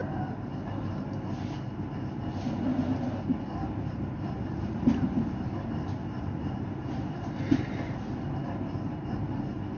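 Steady low rumbling background noise with two brief faint knocks in the middle. A woman begins speaking near the end.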